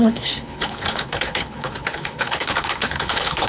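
A short hummed phrase at the start, then rapid typing on a computer keyboard, several key clicks a second.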